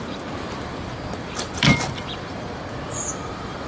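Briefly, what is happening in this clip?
A wiper arm's hook being fitted around the pivoting bridge of a Bosch Aerotwin blade's plastic connector: a faint tick.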